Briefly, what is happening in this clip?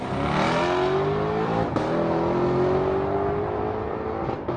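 Lexus LC500's 5.0-litre naturally aspirated V8 accelerating hard away under full throttle, its pitch rising steadily.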